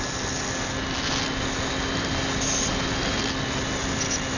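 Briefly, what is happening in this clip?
Onboard sound of a Bixler 2 foam RC glider in flight: its electric motor and pusher propeller running at a steady pitch, with wind rushing over the airframe.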